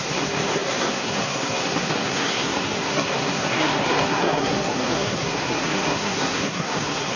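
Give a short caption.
A train of coal hopper wagons rolling past, a steady rumble and clatter of wheels on rail with a faint thin squeal.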